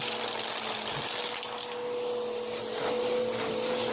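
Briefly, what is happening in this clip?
Bissell PowerForce Helix upright vacuum running with a steady whine as its hose wand sucks up pennies from carpet, the coins clicking and rattling through the hose.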